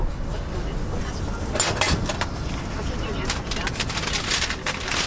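Clicks and scraping from work at a taiyaki griddle's blackened cast-iron molds, coming in clusters about one and a half seconds in and again through most of the last two seconds, over a low steady street hum.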